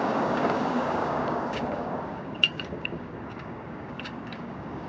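A jack being let down so the Jeep settles onto its tire: a soft rushing noise that builds and fades over the first two seconds or so, then a few light metallic clicks.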